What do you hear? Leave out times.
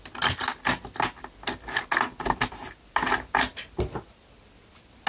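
Small metal clicks and clinks as hex nuts and metal series busbars are handled and fitted onto the threaded terminal studs of a plastic-cased 21700 battery module pack. The clicks come in irregular clusters.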